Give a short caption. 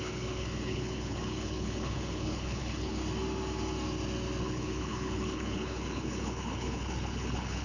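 Hitachi tracked excavator's diesel engine running steadily. Whines rise and fall in pitch a few times as the boom and log grapple are worked.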